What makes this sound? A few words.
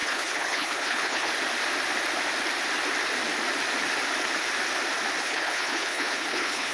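water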